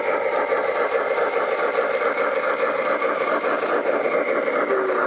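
G scale model Union Pacific Challenger steam locomotive running past under load with a long freight train: a steady, rapid mechanical rattle and whir of its drive and wheels on the track.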